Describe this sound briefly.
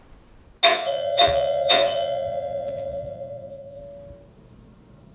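Doorbell chime.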